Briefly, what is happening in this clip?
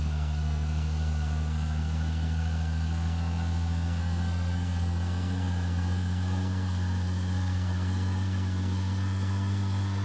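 Pickup truck engine running steadily, its pitch slowly creeping up.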